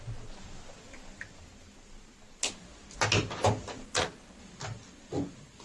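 A handful of light, sharp clicks and taps, clustered in the middle, from a sketch pen being set down and oil pastel sticks being picked through in their plastic tray.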